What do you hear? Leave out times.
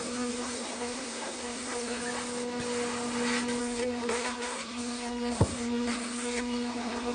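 Air spray gun hissing as epoxy primer is sprayed, in passes broken by several brief pauses when the trigger is let go, over a steady low hum.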